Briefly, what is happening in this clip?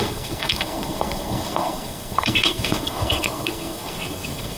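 Small clicks and taps as component leads on a circuit board are handled and bent by hand.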